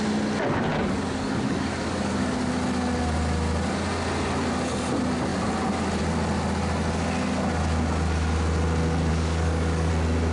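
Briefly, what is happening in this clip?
Hyundai R290LC-3 hydraulic excavator's diesel engine running under load, its pitch rising and falling as the boom and bucket work.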